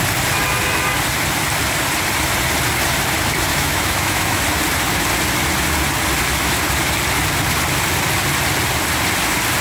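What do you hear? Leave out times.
Fountain water splashing steadily: jets falling back into the basin and water running down a tiered stone fountain, with a low rumble underneath.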